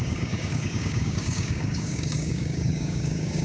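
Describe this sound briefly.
Motorcycle engine running with a steady low rumble.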